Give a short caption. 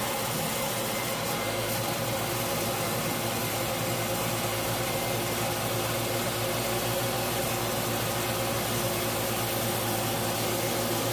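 Table saw running steadily with its blade shaving a square timber blank that is being turned in a jig into a round dowel: a continuous motor whine under dense cutting noise.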